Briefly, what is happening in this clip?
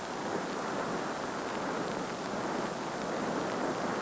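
AN/PPS-5 ground surveillance radar's audio target signal: the Doppler return of a moving jeep, heard as a steady rushing noise.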